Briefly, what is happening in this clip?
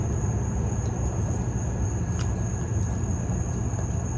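Steady high-pitched insect chorus over a low background hum.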